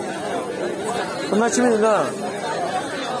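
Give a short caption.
Several people talking at once.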